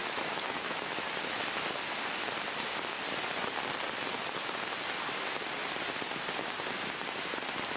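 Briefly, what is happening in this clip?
Heavy rain pouring down, a dense, even hiss that stays steady throughout.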